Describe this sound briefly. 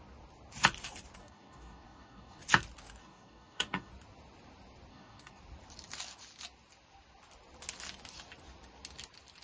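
Chef's knife knocking on a wooden cutting board as onions are cut, with papery crackling and tearing as the dry onion skins are peeled off by hand.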